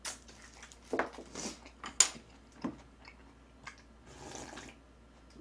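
Close-up eating sounds: mouth smacks and sharp clicks while finishing a fried chicken drumstick, then a soft slurp of jjamppong broth drunk straight from a ceramic bowl about four seconds in.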